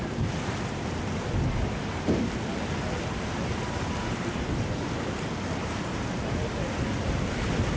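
Steady wind buffeting the microphone over the rush of lake water, heard from a boat on the water.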